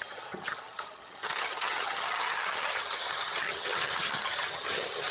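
Off-road slot car running over a plastic track: a rapid clatter of the car on the track with its small electric motor buzzing, a few clicks at first, then louder and busier from about one and a half seconds in.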